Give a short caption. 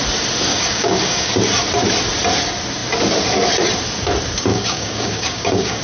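Ground chicken sizzling as it browns on a hot flat-top griddle, while two metal spatulas chop and turn it with repeated scrapes and clacks against the griddle surface.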